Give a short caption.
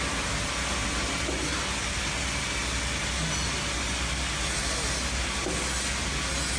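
Automatic bottle conveyor and sticker labeling machine running: a steady mechanical hum and hiss, with a few sharp clicks.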